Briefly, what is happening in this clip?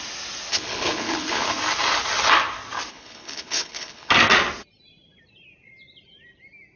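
Knife sawing through a partly frozen chicken döner roll on a cutting board, with several sharp knocks of the blade on the board.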